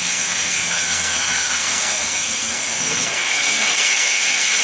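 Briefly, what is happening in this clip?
Large sawmill band saw running steadily: a constant high hiss with a thin whine.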